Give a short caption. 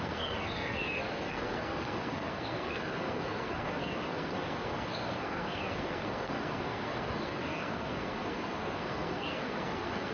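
Steady outdoor background noise, an even hiss, with scattered short high chirps sliding up or down.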